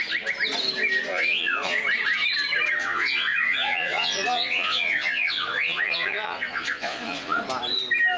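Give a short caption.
White-rumped shama singing without a break: a fast, varied stream of whistled phrases, rapid trills and sliding notes.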